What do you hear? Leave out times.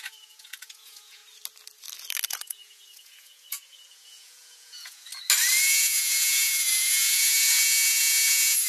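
A few faint clicks.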